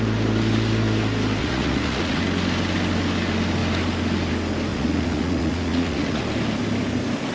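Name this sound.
outboard motor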